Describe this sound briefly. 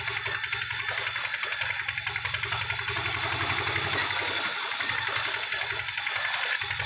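Large vertical band saw ripping through a thick log section: a steady hissing rasp from the blade with a fast ticking running through it over the machine's low hum.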